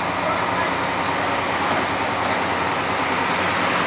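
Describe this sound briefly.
Steady vehicle and road-traffic noise.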